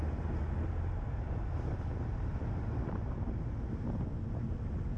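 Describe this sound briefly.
Car engine running at speed with tyre and wind noise while driving laps of a wet race circuit.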